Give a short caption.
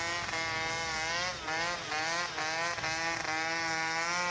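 Motor scooter engine revving hard and repeatedly.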